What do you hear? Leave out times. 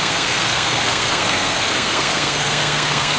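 Small waterfall cascading over boulders: a steady rushing splash of falling water, with a faint low hum coming and going.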